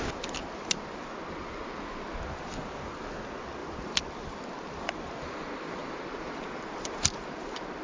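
Steady rush of a river's flowing water, running high, with a few short sharp clicks scattered through it.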